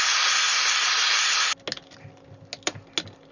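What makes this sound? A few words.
torch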